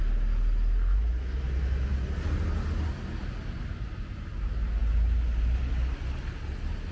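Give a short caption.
Street traffic on a wet road.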